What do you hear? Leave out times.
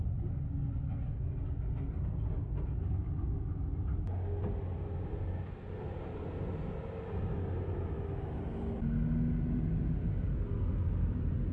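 Farm tractor engines running and working under varying load, their pitch rising and falling; the sound changes abruptly a few times.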